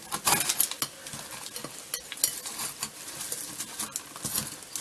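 Irregular small clicks, taps and rustles as a wire-wrapped bundle of twigs is pushed down through a plant's leaves into a tin inside a glass vase.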